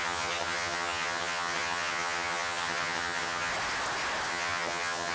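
A roomful of people applauding, steady clapping.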